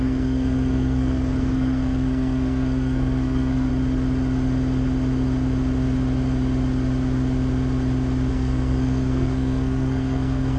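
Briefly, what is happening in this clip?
RotorWay kit helicopter running at steady speed with its main rotor turning, heard from inside the cockpit: an even engine and rotor drone with a strong hum that holds one pitch throughout.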